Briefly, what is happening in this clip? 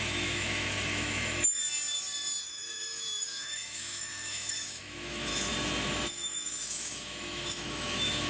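A few light knocks of handling.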